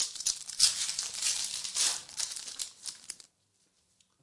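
Crinkling and rustling of a trading card pack wrapper and cards being handled, for about three and a half seconds, then stopping.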